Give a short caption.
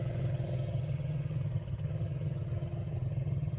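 Polaris RZR side-by-side's twin-cylinder engine running steadily at raised revs, a loud low drone with only small changes in pitch.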